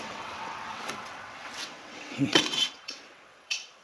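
Porcelain figurines and broken ceramic pieces being handled on a wooden shelf: a clatter about two and a half seconds in and a sharp clink near the end.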